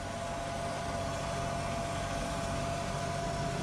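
Claas tractor engine running steadily under load, heard from inside the cab while pulling a seed drill across a ploughed field, with a thin steady whine over the engine note.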